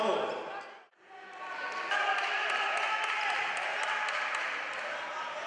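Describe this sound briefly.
Futsal match sound in a sports hall: a ball being kicked and bouncing off the wooden floor, with voices over a background of spectators.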